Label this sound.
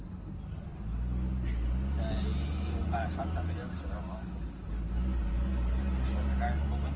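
truck engine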